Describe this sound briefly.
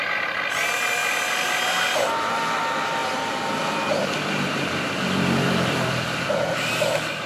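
RC excavator's electric motors whining as the arm lifts, the cab swings and the bucket dumps. The whine steps in pitch as each motion starts and stops, with several short harsh rushes of noise in between.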